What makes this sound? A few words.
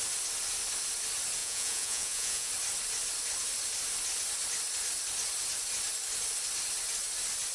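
car engine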